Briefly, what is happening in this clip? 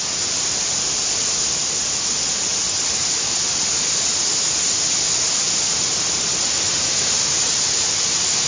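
Kapila Theertham waterfall in flood, swollen by heavy rain: a loud, steady rush of pouring water with a strong hiss.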